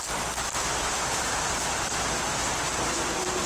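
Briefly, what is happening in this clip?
Paintbrush dabbing resin into fiberglass cloth on a canoe hull.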